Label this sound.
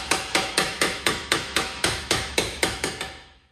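hammer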